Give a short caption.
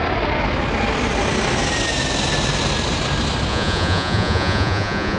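Antonov An-225 Mriya's six turbofan engines at takeoff power: a loud, steady jet roar as the aircraft lifts off and climbs.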